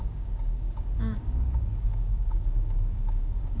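Steady low road and engine rumble inside a moving Toyota car's cabin, with faint regular ticking.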